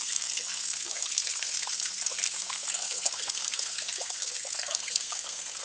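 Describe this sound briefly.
Spring water spouting from a copper standpipe fountain and splashing into a stone pool.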